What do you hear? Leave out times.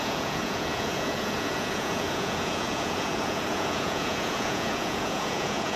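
Boeing 787-9 jet engines.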